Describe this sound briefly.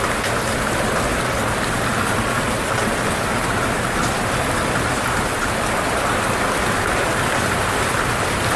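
Steady rain falling, an even hiss with a few sharp single ticks scattered through it.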